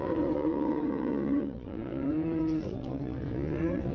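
Cattle mooing: two long, loud moos with a short break about halfway between them.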